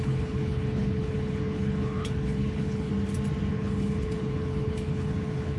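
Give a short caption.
Steady airliner cabin noise as the jet taxis slowly onto its gate stand: a low rumble with a constant hum, and a few faint ticks.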